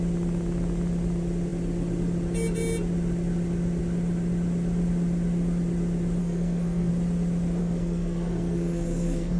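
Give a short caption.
Crane's engine running steadily.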